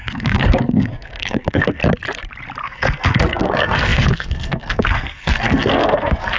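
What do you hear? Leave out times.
Sea water splashing and sloshing around a handheld action camera at the surface.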